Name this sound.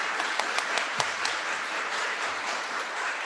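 applause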